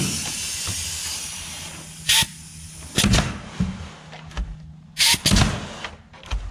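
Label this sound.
pneumatic stapler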